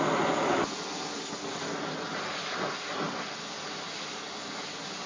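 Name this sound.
cutting torch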